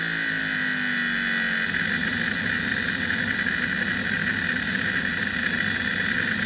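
Hitachi DK32CJ-36MC 10,000 RPM SCSI hard drive running a seek benchmark, with a steady high whine from the spinning platters and spindle throughout; the uploader notes noticeably worn bearings on a drive still in perfect health. The head actuator's buzz falls in pitch as the seeks lengthen, then about one and a half seconds in turns to a rough, irregular chatter of random seeks. Near the end it settles into a steady low buzz of short track-to-track seeks.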